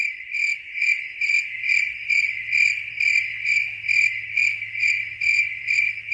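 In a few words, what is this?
cricket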